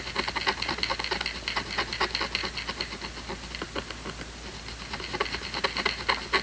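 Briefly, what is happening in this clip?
Scratch-art tool scraping the black coating off scratch paper in quick short strokes, a faint, busy run of scratches and ticks.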